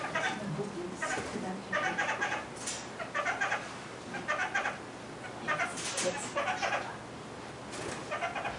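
Kakariki (red-fronted parakeets) calling: short clusters of chattering notes, repeated every half second to a second.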